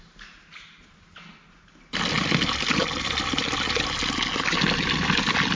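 Water pouring steadily from the metal spouts of a stone spring fountain into its trough, splashing onto a hand held in the stream. It starts abruptly about two seconds in. Before that there is only faint room tone with a few soft knocks.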